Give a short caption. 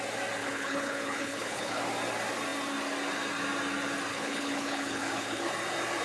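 Hoover Concept upright vacuum cleaner running steadily, a continuous motor hum with a rushing of air over it.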